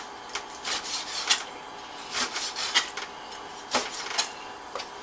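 Cleaver chopping pork rib trimmings into chunks on a wooden cutting board: irregular knocks of the blade on the wood, about two a second, with the blade rubbing through the meat between.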